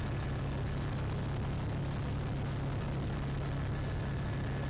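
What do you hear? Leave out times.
Helicopter rotor and engine noise heard from inside the cabin.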